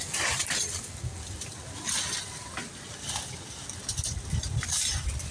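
A few short rustles and crunches, like dry grass and leaves being stepped on or handled, over a faint low rumble.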